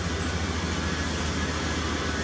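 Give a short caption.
A 1994 Chevrolet K2500 pickup's engine running at low speed as the truck creeps forward, a steady low rumble that grows louder as it comes close.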